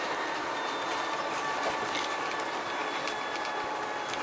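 Bus engine and drivetrain running steadily at cruising speed, heard inside the cabin at the back, with a few steady whining tones over the road noise and small rattling clicks from the body.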